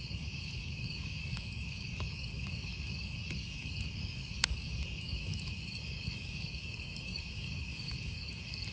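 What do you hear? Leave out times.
A steady, high chorus of insects chirping, with a fast pulsing beat in its upper voice. A wood campfire crackles now and then.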